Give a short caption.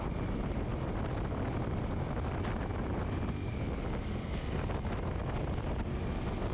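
Small motorcycle engine running while riding, its note steady, with wind on the microphone.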